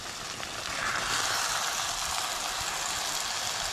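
Chicken pieces in ground masala paste frying with a steady sizzle while a spatula stirs them around the pot.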